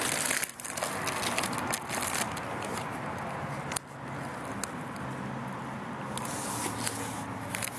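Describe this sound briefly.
Clear plastic bag crinkling and rustling as it is pulled out and handled, in bursts.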